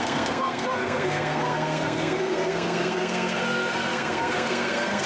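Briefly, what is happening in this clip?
Rally car engine pulling hard, heard from inside the cabin, its pitch climbing and dropping through the gears, with gravel crunching under the tyres and stones clicking against the car.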